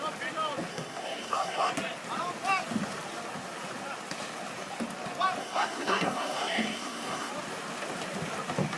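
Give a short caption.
Distant shouts and calls from canoe polo players and spectators come and go over a steady background hiss.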